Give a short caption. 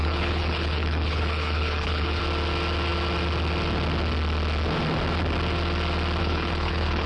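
Thunder Tiger MiniTitan E325 electric RC helicopter in flight, heard from a camera carried on the model: its motor and rotor make a loud, steady whine over a heavy low hum, the pitch holding with brief dips.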